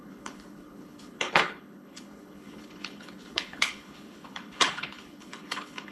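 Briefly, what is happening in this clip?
Heat-transfer vinyl sheet being weeded and handled.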